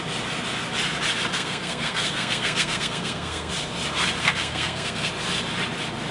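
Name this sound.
rubbing cloth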